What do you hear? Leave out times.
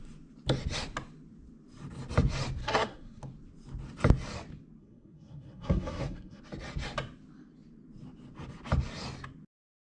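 Kitchen knife slicing raw paua (abalone) on a wooden chopping board.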